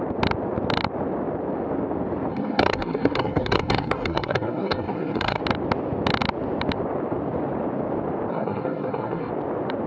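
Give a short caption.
Off-road vehicle driving over a rutted dirt track, heard from a camera on the bonnet: a loud, steady rumble of engine, tyres and wind.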